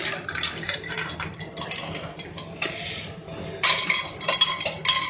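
Water poured over ice cubes in a glass, then a spoon stirring the drink, clinking rapidly against the glass and ice. The clinking gets louder about three and a half seconds in, with a faint ringing from the glass.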